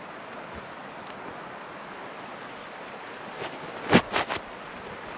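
Steady rush of a fast-flowing, rocky woodland stream. About three and a half seconds in comes a short cluster of handling noises, one sharp knock followed by two quicker ones, as outdoor gear such as a rolled ground mat is handled.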